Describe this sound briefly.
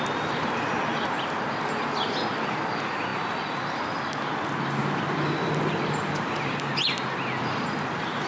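House sparrows chirping.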